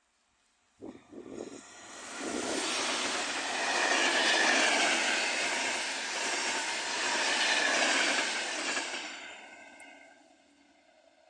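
Locomotive-hauled passenger train passing at speed: the rush of wheels and coaches starts about a second in, is loudest through the middle and fades away toward the end.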